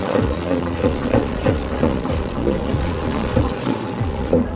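Masala sizzling in hot oil in a kadai, with a wooden spatula stirring and scraping against the pan in quick repeated strokes. The masala is fried down to the stage where the oil separates.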